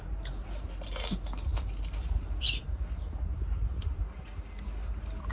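Eating pani puri: crisp fried puri shells crunching and being chewed, heard as scattered small cracks and clicks over a low steady rumble.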